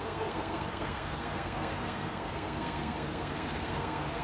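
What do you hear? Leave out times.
Shrimp-unloading machinery running steadily with a constant mechanical hum and rushing noise, as shrimp and ice drop through it.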